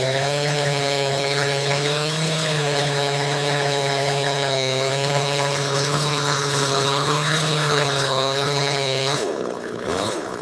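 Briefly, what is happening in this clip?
Ported, muffler-opened Chinese-clone 62 cc two-stroke chainsaw, tuned to about 13,000 RPM, revved in several short blips.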